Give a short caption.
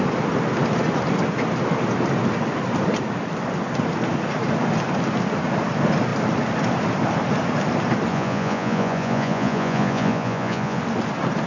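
Hailstorm: a steady, dense hiss of heavy rain with many sharp clicks of hailstones striking.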